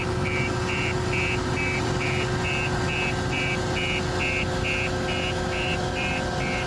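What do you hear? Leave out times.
10-ton JCB single-drum vibratory roller's diesel engine running steadily as it drives over and compacts loose sand.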